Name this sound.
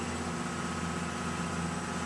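boat engine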